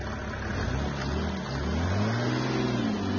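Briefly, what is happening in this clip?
Mercedes-Benz W124 300 TD's OM603 naturally aspirated six-cylinder diesel idling with its main fuel filter just replaced.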